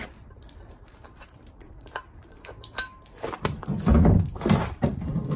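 Metal bar of a Bird Hitch being handled at a truck tailgate. A few light clicks and rustles, then two loud knocks about three and a half and four and a half seconds in as the bar bumps against the truck bed.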